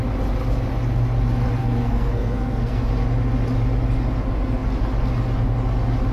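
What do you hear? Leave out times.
Steady low drone of a ship's engine.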